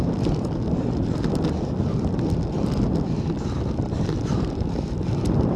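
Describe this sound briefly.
Wind rushing over the handlebar camera's microphone on a road bike moving at about 30 km/h, with tyre rumble on the concrete road.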